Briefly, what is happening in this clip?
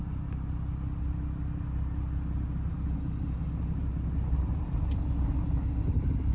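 Porsche 911 Carrera S (991.2) twin-turbo flat-six with sport exhaust idling steadily, a low even rumble.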